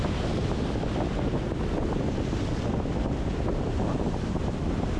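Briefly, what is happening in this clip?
Strong wind buffeting the microphone in a steady low rumble, with choppy waves washing and slapping against a concrete shore wall.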